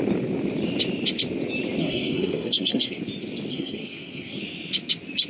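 A small bird's sharp, high call notes in three quick clusters of two or three chips each, over a steady low rush of rain on the wetland.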